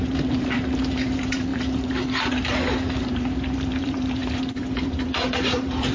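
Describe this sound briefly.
Pot of stewed oxtails in gravy simmering on the stove.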